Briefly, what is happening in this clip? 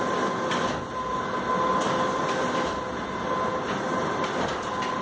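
Semi-automatic cement bag loading machine running inside a railway goods wagon: a steady mechanical din with a constant hum, broken by a few sharp knocks.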